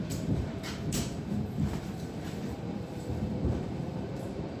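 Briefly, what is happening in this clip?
C6 Stockholm metro train heard from inside the car as it pulls away and gathers speed.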